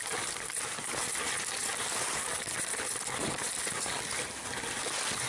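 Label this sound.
reeds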